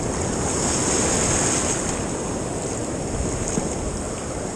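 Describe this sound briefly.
Sea surf washing in on a sandy beach.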